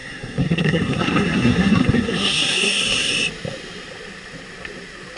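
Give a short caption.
Scuba diver breathing underwater through a regulator: three bursts of exhaled bubbles gurgling past, each ending in a hiss from the regulator, with quiet water noise between breaths.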